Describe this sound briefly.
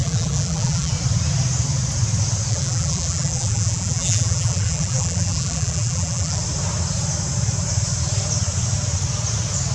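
Outdoor ambience: a steady low rumble under a constant high-pitched hiss.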